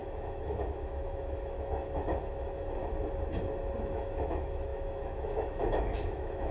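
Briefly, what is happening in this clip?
Tobu 6050 series electric train running at a steady speed: the TM-63 traction motors and gears hum on a steady pitch over a low rumble of wheels on rail, with occasional clicks from rail joints.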